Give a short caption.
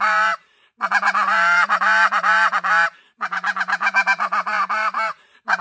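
NoCo White Out snow goose call blown in rapid runs of high, yelping goose notes over a steady low buzz, imitating the buzzing note of snow geese. Four runs, with short breaks between them.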